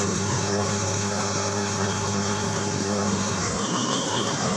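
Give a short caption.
Passenger train moving along a station platform.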